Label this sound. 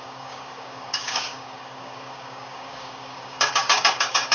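pan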